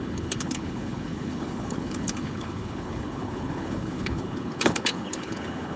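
Steel ring wrench clinking against the valve-adjuster lock nut and rocker arm on a GY6 150cc cylinder head as it is fitted and turned to loosen the nut: a few light metallic clicks, with the loudest cluster about four and a half seconds in. A steady low background rumble runs underneath.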